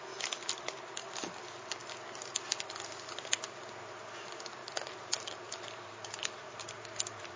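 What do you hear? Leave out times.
Plastic candy-kit packaging crinkling and rustling as it is handled, in scattered small crackles.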